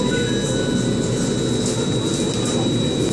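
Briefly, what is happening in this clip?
Circle Line metro train pulling away from the platform, heard from inside the front car: a steady low rumble.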